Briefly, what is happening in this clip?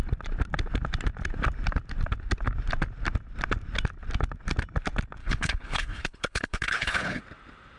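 Harness-mounted action camera jolting and knocking with each stride of a running greyhound, with wind buffeting the housing.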